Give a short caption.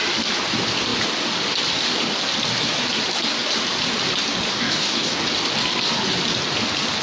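Heavy rain falling steadily, with many close drops ticking, as on glass window louvres.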